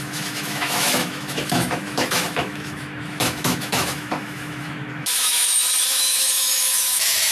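Steel tubing being handled on a concrete floor: scattered knocks and clanks. Then a handheld power tool rasps steadily against a bent steel tube, cleaning it up after bending.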